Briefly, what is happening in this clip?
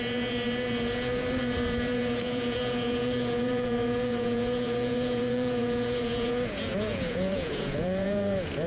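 Racing motorboat engine running at a steady, high pitch.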